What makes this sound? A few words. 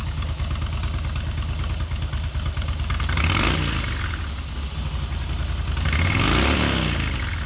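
motorcycle exhaust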